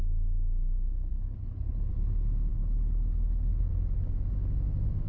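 Car moving slowly, heard from inside the cabin: a loud, steady low engine and road rumble that dips briefly about one and a half seconds in.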